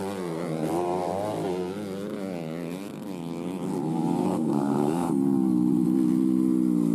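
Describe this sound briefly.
Grasstrack racing motorcycles with standard-class underbone (bebek) engines revving hard and easing off through the corners. The pitch climbs and drops over and over, and more than one bike is heard at once.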